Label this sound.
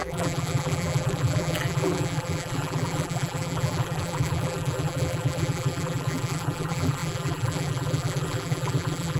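lathe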